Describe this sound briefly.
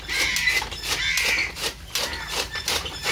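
Hand-cranked chaff cutter chopping green fodder.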